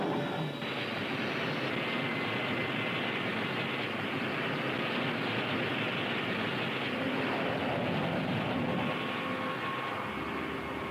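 Rocket motors of a test sled on a high-speed rocket sled track, a loud, dense rushing noise whose pitch sweeps downward in the first second as the sled passes. It runs on steadily and eases off a little near the end.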